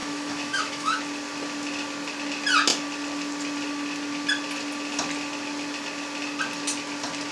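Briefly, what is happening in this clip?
Sausage emulsion being pressed from a vertical piston stuffer into a wide collagen casing.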